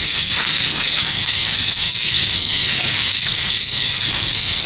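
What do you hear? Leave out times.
A steady night chorus of crickets and other insects, a constant high trill, with scattered clicks and rustles of a plastic tarp and camping gear being handled.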